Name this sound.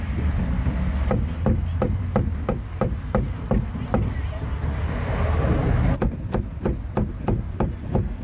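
cleaver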